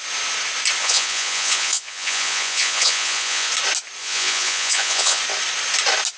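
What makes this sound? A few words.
air rifle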